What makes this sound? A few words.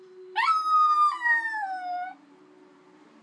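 dog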